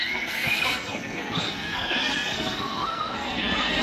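Electric radio-controlled cars' motors whining on a dirt track, the whine gliding up and down in pitch as they throttle on and off, over a rough rushing noise.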